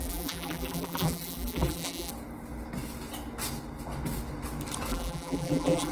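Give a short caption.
Light clicks and taps of a smartphone and its small parts being handled on a repair bench.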